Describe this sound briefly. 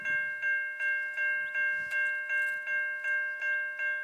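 Level crossing warning bell ringing in steady, evenly repeated strikes while the crossing is active.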